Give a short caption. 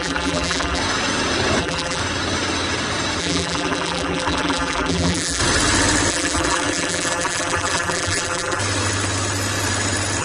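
Metal lathe running, turning a steel part under the cutting tool: a steady machine hum with the dense noise of metal cutting.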